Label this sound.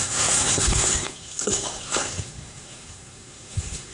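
footsteps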